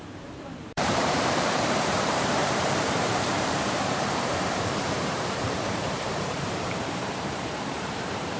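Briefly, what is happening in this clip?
Rushing water of a stream running over rocks, a steady loud hiss.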